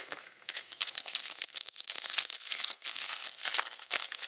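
Foil wrapper of a hockey card pack crinkling and tearing as it is pulled open by hand, a dense run of quick crackles.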